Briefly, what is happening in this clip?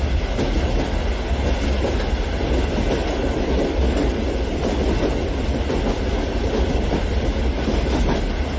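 Long model freight train of plastic boxcars rolling along plastic track.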